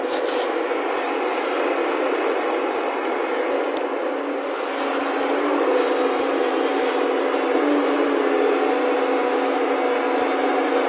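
Diesel engine of a JCB tracked excavator running steadily as it digs, getting a little louder about halfway through.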